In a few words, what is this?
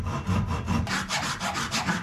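hand saw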